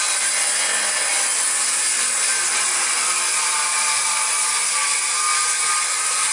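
Corded DeWalt circular saw ripping a 2x4 lengthwise, its blade cutting steadily through the wood at full speed as it is pushed along a guide rail.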